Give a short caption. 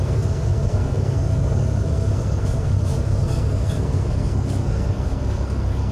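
Peterbilt semi-truck's diesel engine heard from inside the cab.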